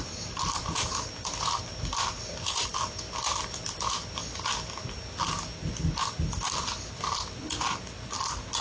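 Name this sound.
twisty puzzle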